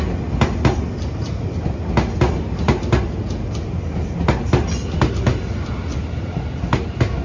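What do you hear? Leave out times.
Tobu Railway electric train running through a station, a continuous low rumble with many sharp clacks of wheels over rail joints and points.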